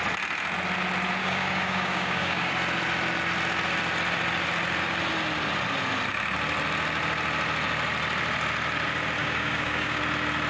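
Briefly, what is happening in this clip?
Massey Ferguson 260 tractor's three-cylinder diesel engine running while the tractor is driven, the engine note rising and falling several times as the revs change.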